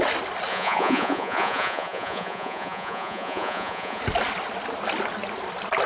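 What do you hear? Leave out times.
Shallow rocky stream flowing steadily, with a few splashes and knocks as stones are lifted and moved in the water.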